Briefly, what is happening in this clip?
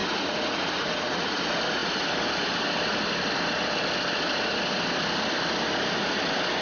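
NLB Spin Jet surface-prep head blasting water at 40,000 psi from its spinning nozzles against a floor: a loud, steady hissing roar.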